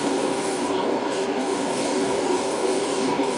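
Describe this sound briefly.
Airbrush spraying paint, a steady hiss that breaks off briefly again and again as the trigger is let go, over the constant hum of a small hobby air compressor.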